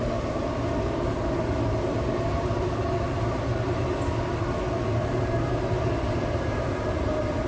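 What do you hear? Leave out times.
Steady mechanical hum of roller coaster ride machinery: several held tones over a low rumble, unchanging throughout.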